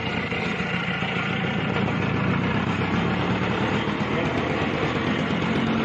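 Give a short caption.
An old scooter's engine running hard under a heavy load of bricks as the scooter pulls away.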